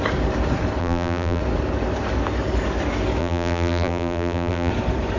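Ship's machinery running with a steady low rumble and a faint even hum.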